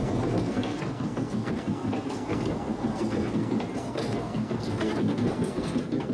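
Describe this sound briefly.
Log flume boat being hauled up the lift ramp by its conveyor, a continuous loud mechanical rattle and clatter.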